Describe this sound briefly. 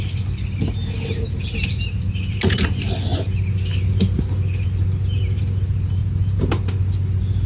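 A beehive being opened by hand: a few sharp knocks and clacks as a concrete block weight is lifted off, a strap is undone and the wooden hive cover is raised.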